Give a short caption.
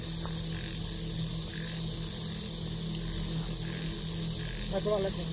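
Crickets chirping steadily in the night, over a low steady hum.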